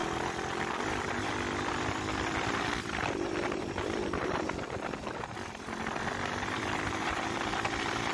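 Dirt bike engine running while riding, its pitch rising and falling with the throttle, easing off briefly a little past halfway before picking up again.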